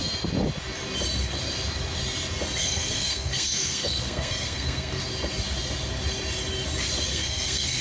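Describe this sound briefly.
Crude-oil tank cars of a freight train rolling past close by: a steady low rumble of steel wheels on rail.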